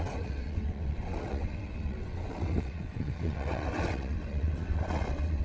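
Double-stack intermodal freight train rolling past, a steady heavy rumble of container cars on the rails.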